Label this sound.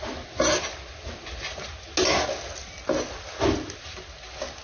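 frying pan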